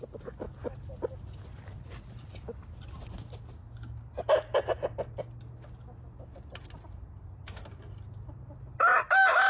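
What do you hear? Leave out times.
Roosters crowing.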